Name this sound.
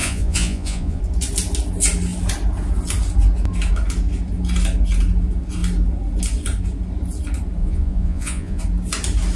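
tape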